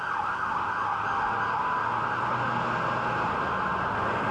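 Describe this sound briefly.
Emergency vehicle sirens wailing in slow rising sweeps.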